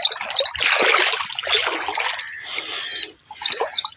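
Irrigation water trickling and splashing into a field, loudest about a second in. A small bird chirps in quick repeated high notes at the start and again near the end.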